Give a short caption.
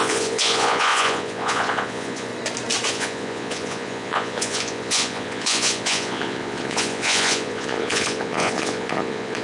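Steel gantry-crane parts knocking and clanking irregularly as they are fitted together.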